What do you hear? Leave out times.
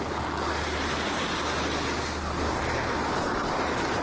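Skis scraping over packed snow through a run of turns.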